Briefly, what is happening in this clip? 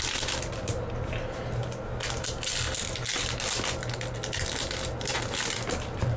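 Foil hockey-card pack wrappers crinkling and tearing open as the cards are handled, making a run of small clicks and crackles.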